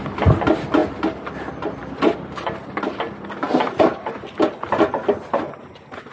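Footsteps going down concrete steps, with irregular knocks and clinks from the large metal cooking pots and trays being carried.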